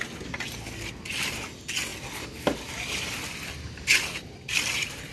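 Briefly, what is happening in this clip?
Steel trowel working freshly poured wet concrete: a series of short scrapes and wet squishes as the surface is smoothed.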